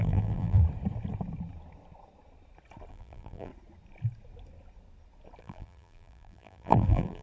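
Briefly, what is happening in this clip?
Muffled underwater sound from a camera held below the surface.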